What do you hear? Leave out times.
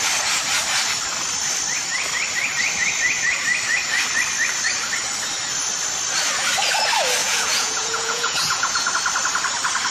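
Crickets chirping steadily, a high pulsing trill under everything, with birds calling now and then in rapid trilled phrases and short whistles. A few brief bursts of hiss come and go.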